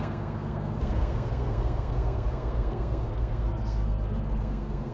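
Engine of a 1961 American LaFrance fire engine running as the truck is driven, heard from its open cab with road and wind noise. The low rumble grows louder about half a second in.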